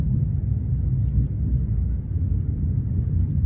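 A loud, steady low rumble with no clear rhythm.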